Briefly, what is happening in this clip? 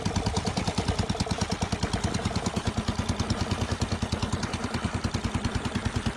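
Small engine on a fishing boat running steadily with a rapid, even chugging.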